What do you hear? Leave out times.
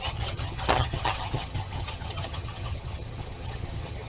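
Paintbrush scrubbing wet acrylic paint back and forth across a painting board.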